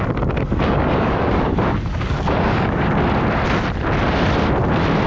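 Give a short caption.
Wind rushing over an action camera's microphone with mountain-bike tyres rolling over loose dirt and rock on a fast downhill run, the noise rising and dropping unevenly with the bumps.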